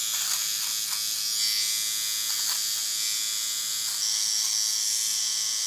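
Philips OneBlade electric trimmer running with a steady buzz as its oscillating blade is drawn through beard hair on the cheek, with a few faint clicks as it catches hairs.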